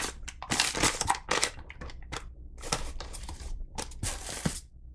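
Plastic packaging and a cardboard box rustling and crinkling as packaged items are lifted out by hand, in irregular bursts of crackle.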